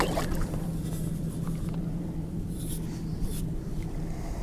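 Wind rumbling and buffeting on the microphone in an open field, with a steady low hum beneath it and a few brief splashy hisses of water, near the start and again around three seconds in.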